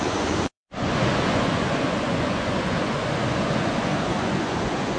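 River current rushing steadily over rocks and through a riffle, cut by a brief drop to silence a little under a second in.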